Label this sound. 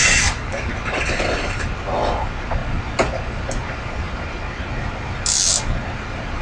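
lathe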